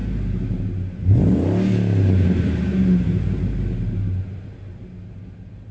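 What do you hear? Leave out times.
2003 Ford Expedition's 5.4-litre V8 through a stainless-steel aftermarket muffler, with two quick throttle blips that rise and fall in pitch.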